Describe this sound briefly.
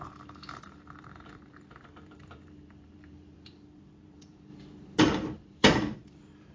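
Hot coffee poured from an enamel coffee pot into a ceramic mug.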